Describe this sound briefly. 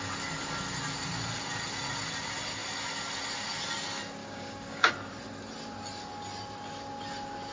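Coffee roasting machine running: beans tumbling and rasping in the turning drum over a steady motor hum.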